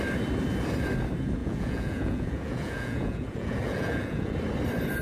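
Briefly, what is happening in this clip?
Freight train's container wagons rolling past at speed, a continuous rumble and clatter of steel wheels on the rails, with a high steady tone running through it.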